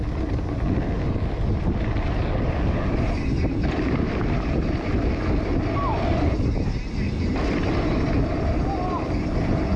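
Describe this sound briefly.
Wind rushing over the camera microphone and knobby mountain-bike tyres rumbling on a dirt trail during a fast ride, with the bike knocking and rattling over bumps.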